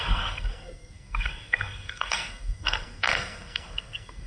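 Timing case being fitted onto a Perkins Phaser diesel engine block: a brief scraping, then a run of sharp metal clicks and knocks as the case is set against the block, the two loudest about two and three seconds in.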